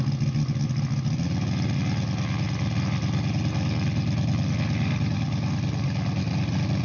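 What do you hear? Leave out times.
Moki 400 radial engine of a large-scale model aeroplane running steadily at low speed on the ground.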